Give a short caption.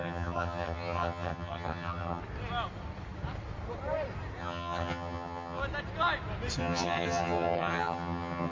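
Footballers calling and shouting to each other on the pitch.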